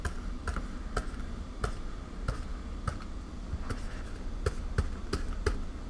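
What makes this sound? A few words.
computer clicks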